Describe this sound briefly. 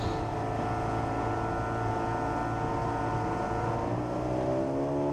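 Small outboard motor on an inflatable dinghy running flat out, a steady high engine note over water noise.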